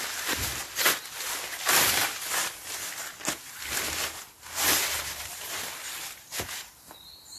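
Tent fabric rustling and swishing in irregular bursts as the half inner is spread out and shifted on the tent floor, dying down about six and a half seconds in.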